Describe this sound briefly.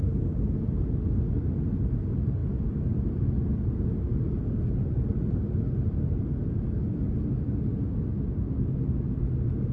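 Boeing 737-800 cabin noise during landing.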